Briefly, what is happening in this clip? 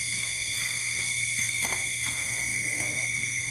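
A steady night chorus of insects, with crickets trilling in several constant high pitches. A few faint clicks and rustles come and go.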